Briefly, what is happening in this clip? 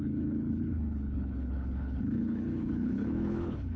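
Off-road ATV (quad bike) engine running under throttle, its pitch rising and falling several times as it revs.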